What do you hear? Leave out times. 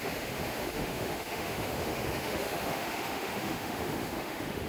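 Sea surf washing steadily onto a beach, with wind buffeting the microphone.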